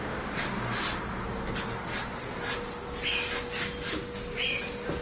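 Pen or pencil strokes on paper: short scratching strokes repeated as someone draws. Two short high chirps sound about three and four and a half seconds in.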